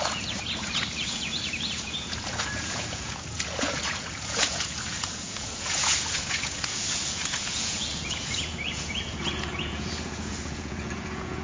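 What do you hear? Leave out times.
Outdoor pond-side sound.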